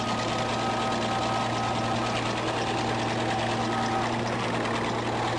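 Engine running steadily at one constant speed: a deep, even drone with a higher whine over it that stops about two thirds of the way through.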